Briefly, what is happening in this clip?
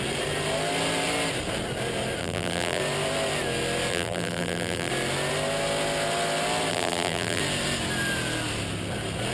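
Late model stock car's V8 engine at racing speed, heard from inside the cockpit, loud over a steady rush of noise.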